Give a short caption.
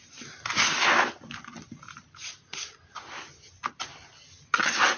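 Hands squeezing and crumbling dry sand-and-cement clumps: gritty crunching in four louder bursts.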